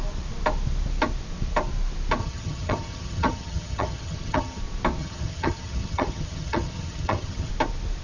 Croft House Museum, Boddam, Dunrossness, Shetland Islands, UK - The old clock ticking on the mantelpiece
This is the sound of the old clock ticking on the mantelpiece in the Croft House Museum. These old clocks were fashionable at one time in Shetland, and you can often hear them ticking away in the background of oral histories from the 1960s and 70s recorded in people's homes. This is just recorded with the onboard microphones of the EDIROL R-09.